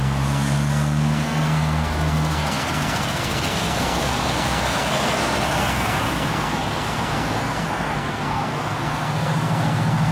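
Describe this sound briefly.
City street traffic with cars passing close.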